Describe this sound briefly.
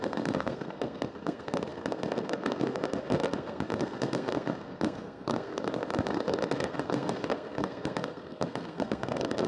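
Fireworks display.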